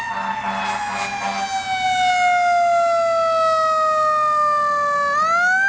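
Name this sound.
siren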